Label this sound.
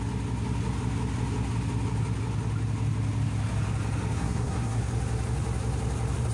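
truck engine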